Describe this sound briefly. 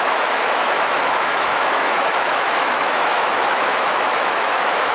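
Shallow rocky creek running over small cascades and riffles, a steady rush of water.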